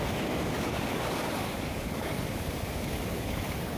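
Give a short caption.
Sea surf breaking and washing up the beach in a steady, swelling rush. Wind buffets the microphone.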